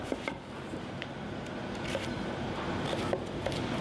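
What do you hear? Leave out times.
Chef's knife cutting through peeled raw pumpkin, the blade tapping down on a wooden cutting board in several sharp, irregularly spaced knocks.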